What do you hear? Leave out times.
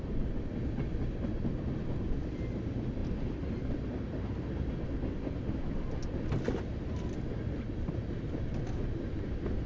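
Wind buffeting the microphone: a steady, heavy low rumble that rises and falls.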